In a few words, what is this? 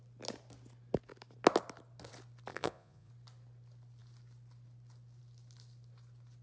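slime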